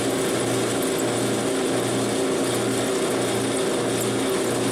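Clausing 5914 lathe, converted to CNC, running a programmed test cut with its chuck spinning: a steady motor hum made of several tones, with a regular pulsing in the low hum.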